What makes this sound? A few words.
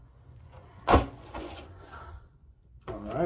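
wooden block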